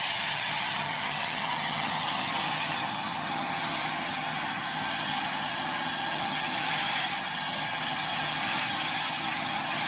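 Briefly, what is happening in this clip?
Radio-controlled scale BK 117 helicopter model spooling up on the ground.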